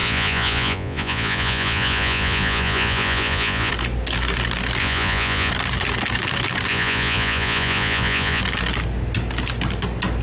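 Wire whisk beating yogurt in a plastic bowl: rapid, continuous clicking of the wires against the bowl, with two brief pauses, turning to slower, scattered clicks about nine seconds in.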